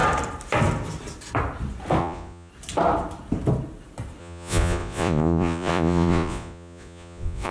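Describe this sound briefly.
Old wooden tongue-and-groove boards being handled and stacked, with a series of sharp wooden knocks and clatters as boards are set down.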